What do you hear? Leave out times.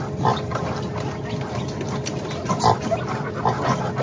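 Pigs calling in the pens of a pig barn: short, irregular squeals and grunts.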